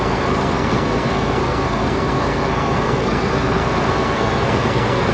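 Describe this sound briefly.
The DAF CF440's Paccar 440 bhp Euro 6 diesel engine idling steadily, heard around the tractor unit's chassis.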